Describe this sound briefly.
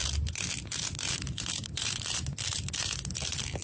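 Hands playing with slime-type toys: sparse soft clicks and squishes of fingers stirring gel water beads.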